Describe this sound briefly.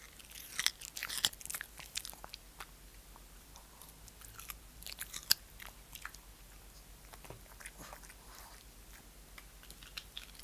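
Shih Tzu crunching and chewing a raw cucumber stick held out by hand, in clusters of crisp bites with short pauses between them.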